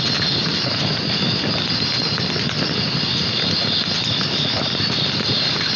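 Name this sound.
wood fire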